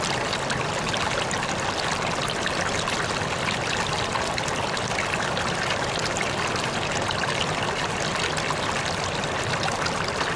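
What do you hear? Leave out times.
Aquarium water trickling and splashing steadily, with many small bubbling pops.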